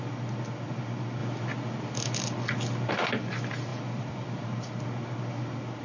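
Glass cutter scoring a small piece of stained glass with a faint high hiss, then a short, loud crackling clatter a little past two and a half seconds in, and a single sharp click near the end.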